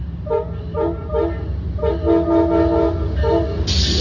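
Amtrak GE Genesis diesel locomotive's air horn sounding a few short blasts and then one long blast as it approaches, over the low rumble of its diesel engine. About three and a half seconds in, the loud rush of the locomotive and train passing close by takes over.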